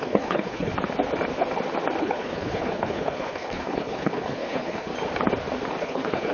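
Mountain bike climbing slowly over loose gravel: quiet crunching of the tyres on small rocks, with many scattered small clicks and rattles.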